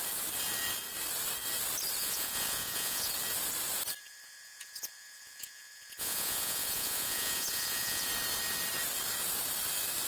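End mill on a milling machine cutting bronze brazed onto a steel part, a steady high-pitched hiss of metal cutting. It breaks off abruptly for about two seconds near the middle, then resumes.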